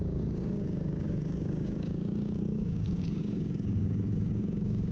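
Motorcycle engine running steadily while riding down a street, heard from the rider's seat.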